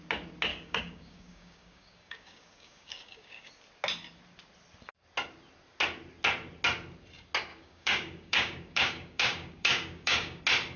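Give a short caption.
Hammer striking, nailing wooden wall boards.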